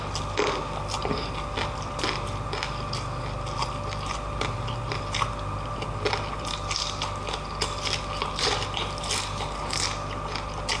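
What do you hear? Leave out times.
Close-miked chewing and biting by a person eating, with frequent short crunches of crispy fried pork skin (lechon kawali).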